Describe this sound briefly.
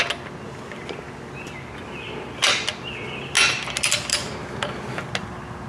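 Sharp metallic clicks and clinks of a ratchet and socket being fitted onto and turned on the main cap bolts of an LS V8 engine block.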